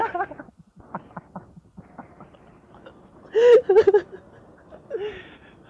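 A man laughing in a short run of loud bursts about three and a half seconds in, with a brief voice sound at the start and a few light knocks.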